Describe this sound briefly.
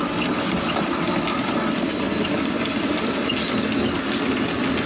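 OO gauge model train running.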